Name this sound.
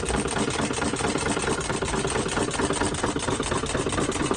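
model engine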